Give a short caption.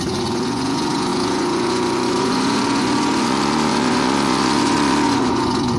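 Yamaha 200 hp outboard motor running with its cowling off: it idles steadily.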